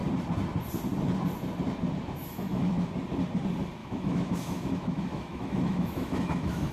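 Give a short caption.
Passenger train coaches rolling past at close range: a continuous loud rumble with a repeated clickety-clack of wheels over the rail joints.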